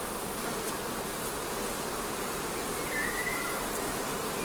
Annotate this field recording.
strange bee-garden found in the wilderness: many beehives made in one carriage